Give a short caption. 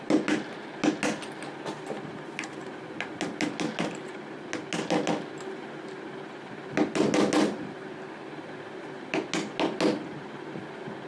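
A steel screwdriver clicking and scraping against the slip rings and shaft of an alternator rotor held in a vise, prying the slip ring off.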